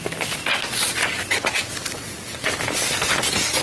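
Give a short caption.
Sheets of paper being handled, giving a series of short rustles and crackles.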